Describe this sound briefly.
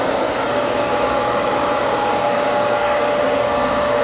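Hand-held hair dryer running steadily, blowing air across wet acrylic pour paint on a canvas.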